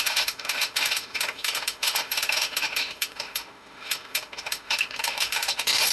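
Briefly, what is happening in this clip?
Steel hook, chain and shackles clicking and creaking as the pull on them rises.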